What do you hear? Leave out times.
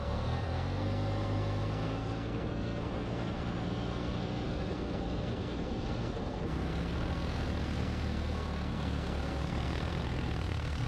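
Off-road vehicle engine running under load, its pitch rising and falling again and again as the throttle is opened and eased.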